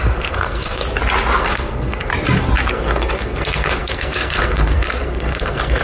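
Dry rice being put into a plastic vacuum-sealer bag: irregular ticking of grains and crinkling of the plastic, with one sharper click about two and a half seconds in.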